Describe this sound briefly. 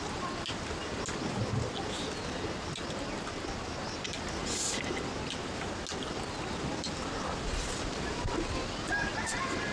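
Close-up eating sounds: wet chewing clicks and lip smacks at irregular intervals as a mouthful of rice and pickle is chewed, with fingers working the rice.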